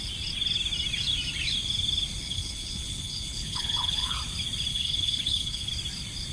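Insects trilling in a steady, evenly pulsing high-pitched chorus, with a short faint bird call about three and a half seconds in.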